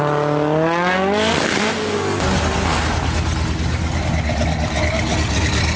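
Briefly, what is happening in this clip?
A car engine revving up as the car accelerates away.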